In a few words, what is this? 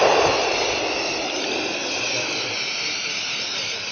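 spray can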